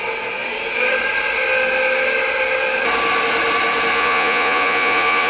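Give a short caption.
KitchenAid Professional 600 stand mixer running with a wire whisk, whipping heavy cream.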